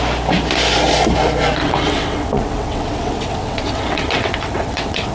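Gloved hands setting a wooden cutting board into a plastic tub of mineral oil and pressing it down: scattered small clicks and knocks of wood against plastic with soft squishing, the sharpest knock about two and a half seconds in, over a low hum.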